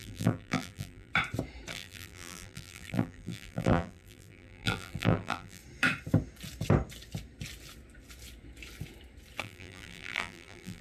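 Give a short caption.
Wire potato masher knocking and scraping against a glass bowl while mashing boiled potatoes, in irregular clinks and thuds.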